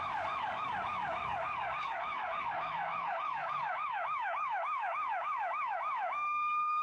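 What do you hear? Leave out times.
Fire engine siren on a responding rig. It gives a falling wail.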